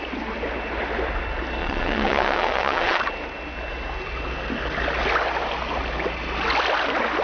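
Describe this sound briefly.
Surf on a beach: waves washing in.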